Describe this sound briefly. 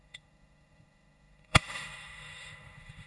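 Firearm shooting.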